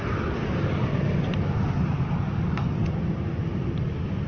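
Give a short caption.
Boeing 737-800 airliner's CFM56-7B turbofan engines running at low thrust as it taxis past: a steady low rumble.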